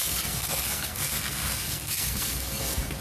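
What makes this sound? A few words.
plastic wrapping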